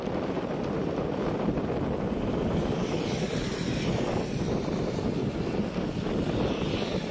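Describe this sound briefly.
Heavy wind rumble on the microphone of a camera travelling on a road bicycle at riding speed, steady throughout, with a few brief louder hisses.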